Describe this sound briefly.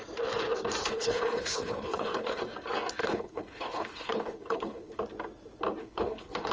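Hands handling a small plastic Wi-Fi antenna base and threading its cables through it: irregular rubbing, scraping and small plastic clicks, over a steady low hum.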